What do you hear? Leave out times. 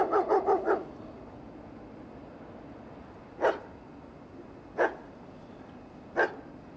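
A dog barking: one bark.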